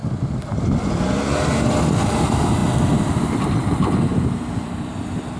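A motor vehicle passing close by on the road: engine and tyre noise swells about a second in and eases off after about four seconds.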